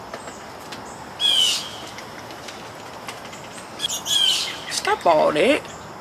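Birds chirping and calling: one loud call about a second in, then a quick run of chirps around three and a half seconds in.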